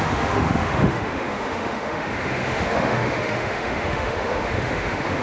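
Steady roar of road traffic with wind rushing over the microphone, and one brief knock a little over half a second in.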